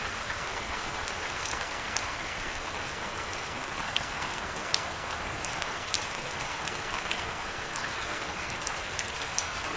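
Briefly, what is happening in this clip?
Heavy rain falling steadily, a dense even hiss with many sharp drop impacts ticking through it.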